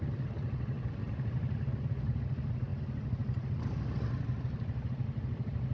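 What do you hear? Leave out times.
Motorcycle engines idling in stopped traffic.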